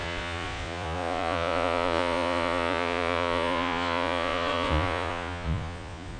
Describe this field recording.
"Inside at Noon with open windows in the time of COVID19" Soundscape, Chapter LXXV of Ascolto il tuo cuore, città. I listen to your heart, city, Wednesday May 1”th 2020. Fixed position in the very centre of my apartment at San Salvario district with all windows open, Turin, sixty four days after (but day ten of Phase II) emergency disposition due to the epidemic of COVID19. Start at 11:42 a.m. end at 00:10 p.m. duration of recording 27’45”